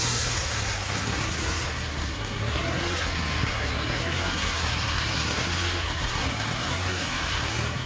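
Air-cooled two-cylinder diesel of a VMZ T-28 tractor running on a stand after an overhaul: a steady low engine drone, with a hissing rush over it that cuts in and out.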